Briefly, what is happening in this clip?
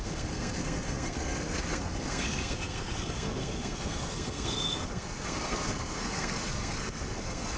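Yamaha R15 V3's 155 cc single-cylinder engine cruising in sixth gear at around 45–60 km/h, under heavy wind rumble on the microphone and road noise.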